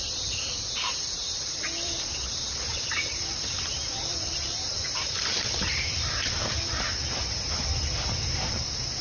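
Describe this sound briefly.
Tropical forest ambience: a steady high insect drone.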